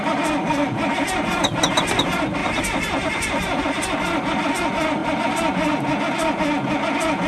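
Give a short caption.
Starter cranking the Freightliner FLD120's diesel engine over steadily, without it catching, while air is still being bled from the fuel lines to the injectors.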